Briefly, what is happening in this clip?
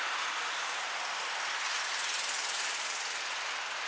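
Twin turbofan engines of a Cessna 680A Citation Latitude business jet, a steady rushing jet noise at an even level.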